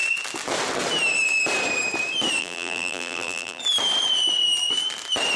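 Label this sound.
fireworks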